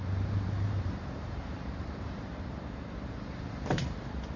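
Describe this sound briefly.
Steady low outdoor rumble.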